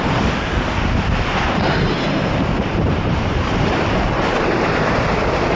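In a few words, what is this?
river rapids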